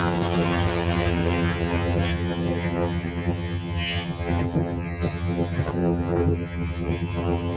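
Heavy diesel machinery running with a low, uneven rumble, wind buffeting the microphone. A short hiss comes about three and a half seconds in.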